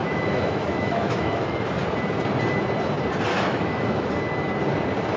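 Steady running noise of car-factory machinery on an assembly line, with a faint steady whine and a short hiss of air about three and a half seconds in and another near the end.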